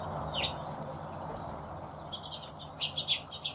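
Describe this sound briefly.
Small songbirds chirping.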